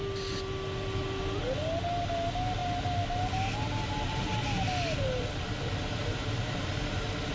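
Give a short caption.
Steady rush of air around a sailplane cockpit, with the glider's audio variometer beeping a continuous tone that slides in pitch.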